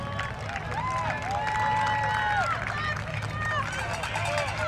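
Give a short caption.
Many young men's voices calling out and chatting at once across an open field, short overlapping shouts, with scattered sharp slaps of hands meeting in high-fives.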